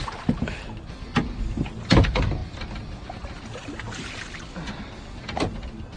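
Hybrid striped bass being landed by hand over the side of a boat: a string of irregular knocks and splashes as the fish is grabbed and lifted, the loudest a deep thump about two seconds in.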